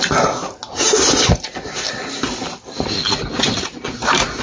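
Close-up eating sounds: a loud slurp of vermicelli noodles about a second in, then mouth noises and light clicks of a plastic fork in a styrofoam container.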